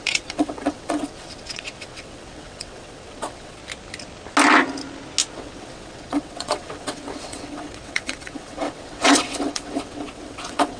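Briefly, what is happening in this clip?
Scattered light clicks and knocks of cast-aluminium jig saw parts being handled and set down on a workbench during disassembly.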